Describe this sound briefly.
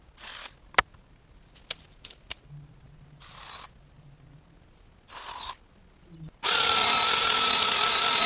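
Electric chainsaw plunge-cutting into an old hazel coppice stump. There are two short blips of the trigger.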